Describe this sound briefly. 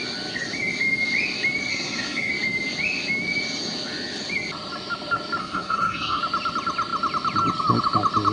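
Wild forest birdsong.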